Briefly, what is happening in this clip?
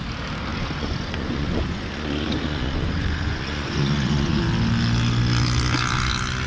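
Road traffic.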